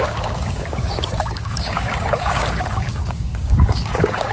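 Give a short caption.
Wind rumbling on the microphone over irregular rustling and the trickle of a stream.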